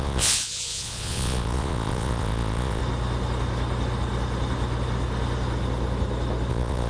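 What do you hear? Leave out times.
Steady low motor hum while fuel is pumped into a motorcycle tank.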